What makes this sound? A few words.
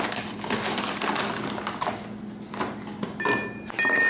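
knife chopping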